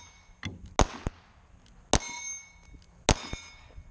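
Four pistol shots about a second apart, the steel plate targets ringing with a lingering clang after hits.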